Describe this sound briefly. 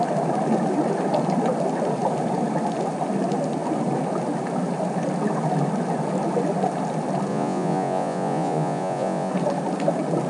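Underwater ambient noise picked up by a camera on the seabed: a steady, muffled rushing, with a few faint clicks.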